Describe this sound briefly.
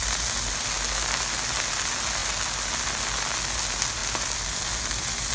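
Sulphuric acid sizzling steadily as it chars a McChicken sandwich, the acid dehydrating the bun to black carbon and giving off steam.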